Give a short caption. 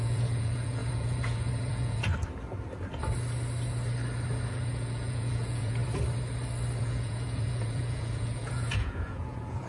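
Electric motor of a roller bed turning a rock drill core, running with a steady low hum.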